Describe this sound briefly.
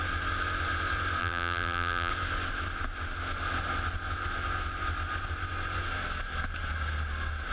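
Go-kart engine heard from on board, running hard and continuously around the track, its high buzz easing and rising slightly in pitch through the corners. A deep steady rumble sits underneath throughout.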